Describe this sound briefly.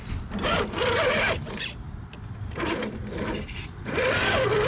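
Radio-controlled Redcat Gen8 rock crawler climbing boulders: its electric motor and drivetrain whine in three bursts that rise and fall with the throttle.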